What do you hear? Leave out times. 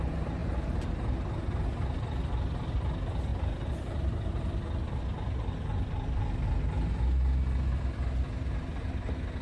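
Heavy diesel truck engine idling as a steady low rumble.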